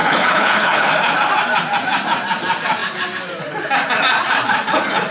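Audience laughing at a joke, with a fresh wave of laughter about three and a half seconds in before it dies away.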